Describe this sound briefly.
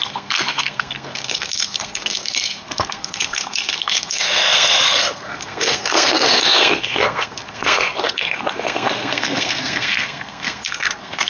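Close-miked biting and chewing of raw lobster: many small wet clicks and crunches of shell and flesh, with a few longer, louder wet noises from the mouth.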